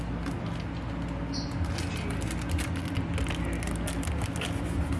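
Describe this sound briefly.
Hands handling a white cardboard cake box and its plastic wrapping: scattered light taps, scrapes and rustles over a steady low hum.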